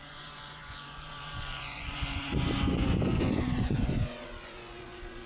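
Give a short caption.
Electric RC model Pilatus PC-21, with a Scorpion brushless motor turning a 17x12 propeller, making a fast low pass: the motor and propeller whine builds.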